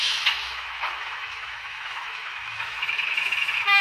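ESU LokSound DCC sound decoder playing Class 03 diesel shunter sounds through a small loose speaker: a steady, hissy engine sound, with a short, louder pitched tone near the end.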